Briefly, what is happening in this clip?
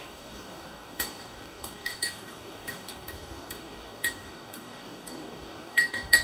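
Metal spoon stirring soya sauce into water in a drinking glass, clinking against the glass sides again and again with a short ring after each clink.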